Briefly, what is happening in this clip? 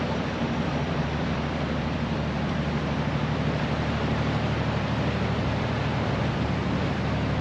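A low engine hum, steady but coming and going, under a constant loud rushing noise.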